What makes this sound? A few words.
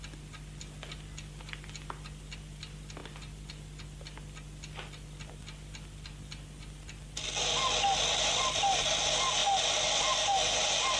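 clock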